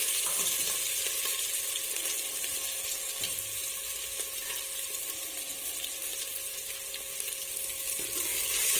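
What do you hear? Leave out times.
Chopped onion, potato and green chilli sizzling in hot oil in a pressure cooker, with a metal ladle stirring and now and then clicking against the pot.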